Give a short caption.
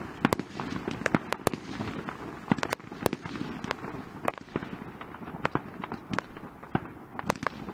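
Aerial fireworks display.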